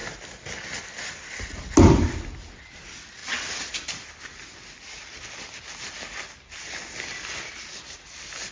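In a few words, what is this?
tissue rustling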